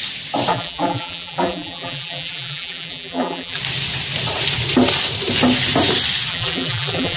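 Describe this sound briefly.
Sliced meatballs frying in oil in a metal wok, a steady sizzle with a spatula stirring and knocking against the wok many times.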